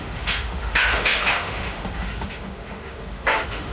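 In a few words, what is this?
machinery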